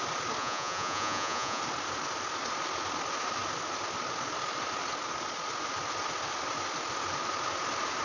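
Steady hissing noise with a faint steady whine, from the stove under a pot of moong dal at a rolling boil.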